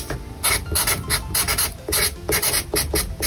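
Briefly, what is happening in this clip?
Black felt-tip marker writing on sketchbook paper: faint, quick, irregular pen strokes as words are lettered.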